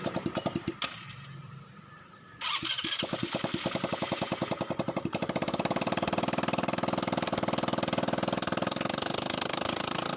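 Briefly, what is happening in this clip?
Single-cylinder scooter engine started on the electric starter through its freshly repaired Bendix starter clutch.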